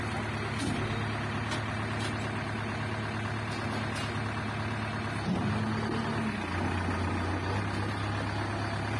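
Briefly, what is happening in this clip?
JCB 3DX backhoe loader's diesel engine running steadily.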